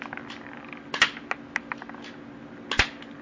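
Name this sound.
airsoft pistol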